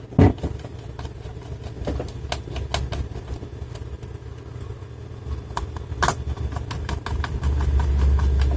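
Small screws being picked up and driven into a laptop's battery with a hand screwdriver: two sharp clicks and knocks near the start, then a run of faint ticks from the screwdriver turning, another knock about six seconds in, and a low rumble near the end.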